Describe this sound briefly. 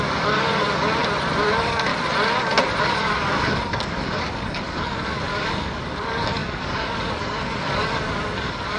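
Natural-gas test-drilling rig running: a loud, steady mechanical din with several wavering whining tones.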